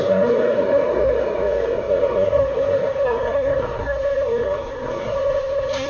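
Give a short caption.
A siren-like wail: a chord of steady tones held and slowly fading.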